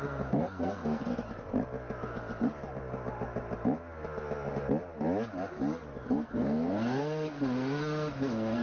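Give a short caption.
KTM dirt bike engine ridden hard.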